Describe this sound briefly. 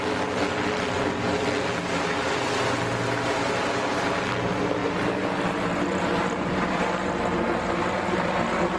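Zeppelin NT airship's piston engines and propellers droning steadily as it flies low overhead.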